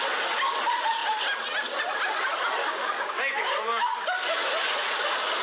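Studio audience laughing steadily at a sitcom punchline, many voices together.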